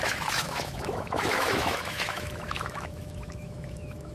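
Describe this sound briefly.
Bare hands digging and scooping in wet mud and shallow water, squelching and splashing in irregular bursts.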